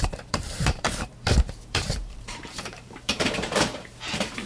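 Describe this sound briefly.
Plastic wrapping being torn and crinkled off a trading-card box, in irregular rips and crackles.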